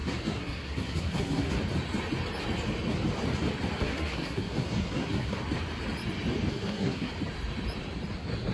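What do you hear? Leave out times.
Covered hopper cars of a freight grain train rolling past at speed, their steel wheels clacking over the rail joints in a fast, steady rhythm over a constant rumble.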